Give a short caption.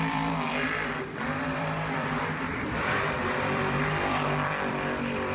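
Monster truck engines revving hard and running under load on a dirt track, the pitch rising and falling again and again as the throttle is worked.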